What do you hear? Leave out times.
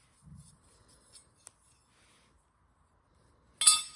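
Small hard metal objects clinking as they are handled and set down on a hard surface: a few separate sharp clinks early on.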